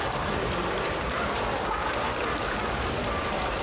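Heavy rain falling steadily on wet brick paving: an even hiss with many small drop splashes ticking through it.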